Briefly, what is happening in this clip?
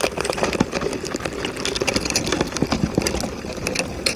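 Muffled underwater water noise picked up through a GoPro's waterproof housing, with scattered sharp clicks and knocks.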